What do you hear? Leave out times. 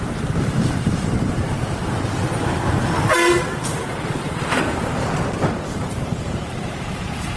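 Water splashing and sloshing from wet nets being worked by men wading in a canal, over a steady low rumble.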